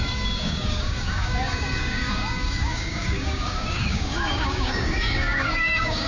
Guanhai Blvd., Bali Dist. - Children's playground
Cicadas cry, Traffic Sound, hot weather, Children's playground
Sony PCM D50+ Soundman OKM II